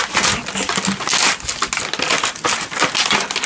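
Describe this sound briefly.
Plastic M&M's candy bags crinkling and rustling irregularly as they are handled.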